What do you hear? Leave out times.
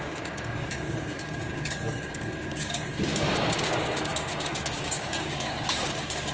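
Chain link fence weaving machine running on forward jog.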